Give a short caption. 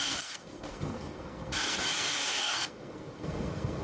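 Cordless drill boring a dowel hole through a mortise-and-tenon joint in a sapele door frame, in three runs.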